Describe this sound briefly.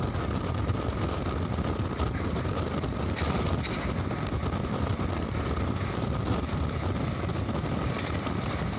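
Wind rushing over the microphone and the running noise of a moving train, with a steady whine.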